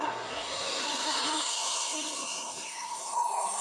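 DeWalt miter saw running and cutting through a 2x2 Douglas fir board. It starts suddenly, and the motor's whine sags slightly in pitch as the blade works through the wood.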